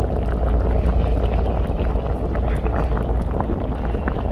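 Tteokbokki sauce boiling in a wide round pan, a steady bubbling with many small pops crackling through it.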